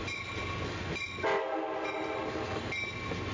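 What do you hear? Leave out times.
Amtrak California passenger train running past on street-running track, its diesel locomotive sounding several horn blasts, a long one first and shorter ones later, over a steady low engine rumble.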